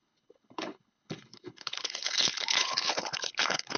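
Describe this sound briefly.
Foil trading-card pack wrapper being torn open and crinkled: a few short rustles.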